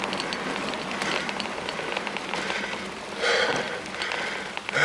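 Bicycle tyres rolling over paving and cobblestones: a steady crackling rumble scattered with small irregular ticks and rattles. Two short, louder noises come about three and a half and five seconds in.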